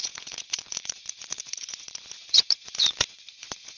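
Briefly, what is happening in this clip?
Irregular small clicks and scratching of a hook and rubber bands being worked over the pegs of a band loom.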